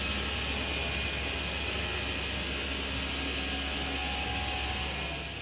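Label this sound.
table saw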